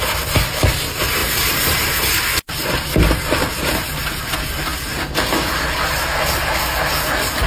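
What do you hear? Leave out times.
Sponge scrubbing a black sink basin through thick soap foam.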